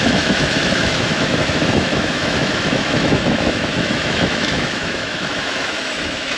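Motorcycle riding with wind noise on the microphone: the single-cylinder engine of a Hero Xpulse 200 4V running under the rush of wind, a little quieter in the last two seconds.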